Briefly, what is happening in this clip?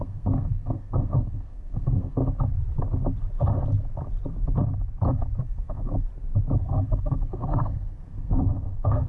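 Small choppy waves sloshing and slapping against a stand-up paddleboard in many short, irregular splashes, with wind rumbling on the microphone.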